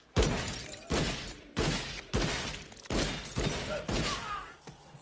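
Film gunfire: a rapid string of about seven gunshots, roughly one every two-thirds of a second, each with a ringing tail.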